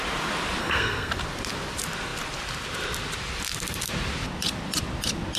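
Dry coconut husk fibre being torn and fluffed by hand into tinder, a dry rustling and tearing. In the second half it gives way to a quick series of sharp ticks and scrapes, about three a second.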